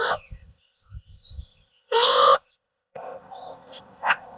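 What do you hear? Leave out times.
Meerkat calls: a series of short pitched calls in uneven runs, some faint and thin.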